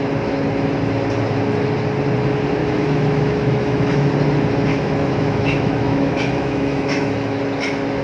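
Steady background hum with a few held tones, like a fan or machine running near the microphone. Faint clicks come every second or so, from the mouse and keyboard being worked at the computer.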